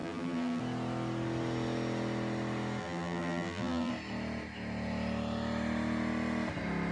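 5.3-litre LS V8 held at high revs under heavy load, running steadily, with brief breaks in the note about three and a half and six and a half seconds in.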